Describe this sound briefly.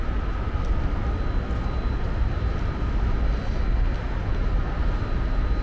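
Steady low rumble of outdoor city background noise, with a faint steady high-pitched tone above it.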